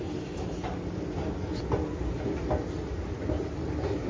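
Moving escalator running, a steady mechanical rumble with faint intermittent clicks as the steps travel up.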